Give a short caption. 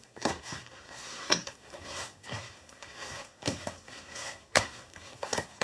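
Soft pandesal bread dough being kneaded by hand in a plastic basin: irregular squishing and soft slaps of the dough being pressed and folded, with a few sharper knocks against the bowl.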